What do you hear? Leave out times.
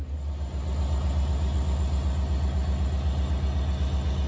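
Diesel train engine idling.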